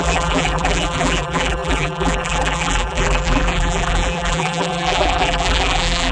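Diesel tractor engines running steadily close by: a Swaraj 855 FE tractor with a John Deere 5310 tractor right behind it.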